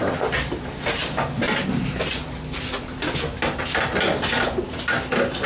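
Hands working on wiring and sheet-metal parts inside an open microwave oven cabinet: irregular clicks, taps and rattles of metal and connectors.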